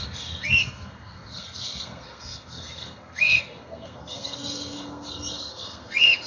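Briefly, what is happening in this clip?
Cockatiel calling.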